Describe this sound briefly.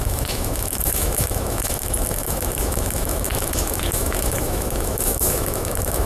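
Wood bonfire crackling, with sharp irregular pops over a faint low steady rumble.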